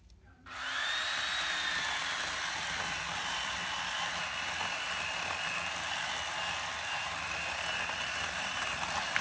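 Poulan electric chainsaw starting about half a second in and cutting through a dead oak trunk: a steady motor whine that dips slightly in pitch as the chain bites. It stops near the end, followed by one sharp crack as the cut tree gives way.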